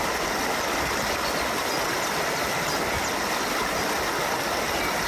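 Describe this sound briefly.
A forest stream running with a steady, even rush of water.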